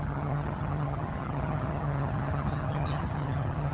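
Steady low outdoor rumble, with a few faint bird chirps about three seconds in.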